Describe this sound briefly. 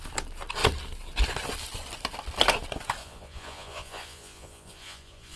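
Plastic shrink-wrap crinkling and a cardboard trading-card box rustling as the sealed box is unwrapped and opened.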